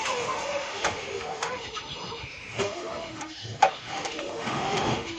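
Scattered clicks and light metal knocks from parts being handled on a small Nitto engine, the sharpest about three and a half seconds in.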